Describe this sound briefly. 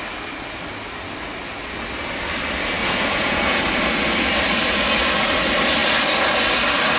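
Boeing 747-400's four jet engines during a landing rollout on a wet runway.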